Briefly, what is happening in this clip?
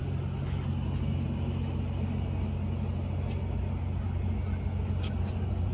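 Steady low mechanical hum of idling train equipment beside a stationary Caltrain Stadler KISS electric trainset, with a few faint clicks.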